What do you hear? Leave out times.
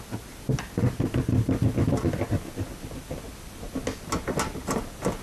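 Knife cutting through the plastic lid of a trash can.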